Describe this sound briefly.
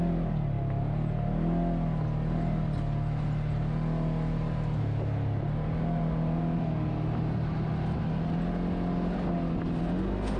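Polaris RZR Trail S 1000 side-by-side's twin-cylinder engine running under way.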